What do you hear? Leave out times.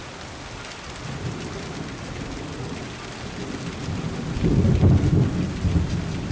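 Rain and thunder ambience: a steady rain hiss with two low rumbles of thunder swelling and fading.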